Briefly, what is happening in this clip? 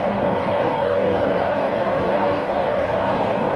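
Freight train of open gondola wagons rolling past, its steel wheels clattering over the rail joints in a steady stream of clickety-clack.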